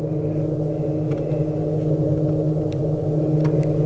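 A steady low hum of several held tones runs throughout. A few faint sharp clicks of scissors snip through crinoline mesh laid on a fish reproduction.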